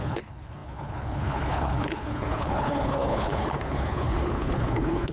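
Wind and road rumble on a bike-mounted camera's microphone while riding a bicycle in street traffic, with passing cars. A click about half a second in, after which the noise drops sharply and then builds back up over the next couple of seconds, with a few lighter clicks later.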